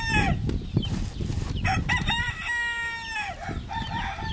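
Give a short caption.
Rooster crowing.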